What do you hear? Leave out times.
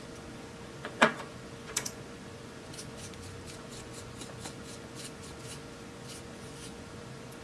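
A small metal tool scraping and crumbling pressed powder makeup out of a plastic compact: scattered scratchy scrapes and light clicks.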